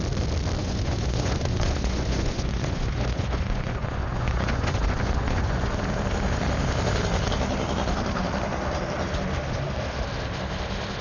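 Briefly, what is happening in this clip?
Heavy diesel semi truck descending a steep grade on its engine brake: a loud, steady, rapid staccato rattle from the exhaust that carries on as the truck passes close by.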